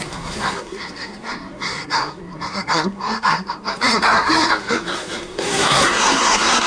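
A person gasping and breathing hard in quick, ragged breaths, some with a little voice in them, coming faster toward the end.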